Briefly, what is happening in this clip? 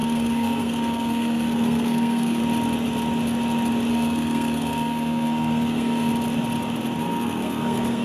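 Airbus A380 cabin noise during the climb after takeoff: a steady drone of the jet engines and rushing air.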